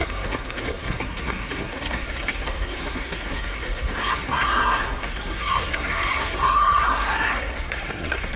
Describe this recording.
Eversten Holz, Oldenburg, annual kids marathon, kids running-by, (Sony PCM D50, Primo EM172)